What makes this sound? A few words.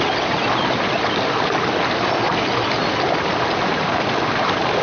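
stream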